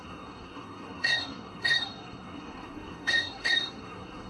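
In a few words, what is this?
keypad beep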